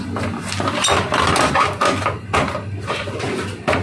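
Plastic projector cover being fitted and pressed into place by hand: an irregular run of clicks, knocks and rattles of plastic against the chassis.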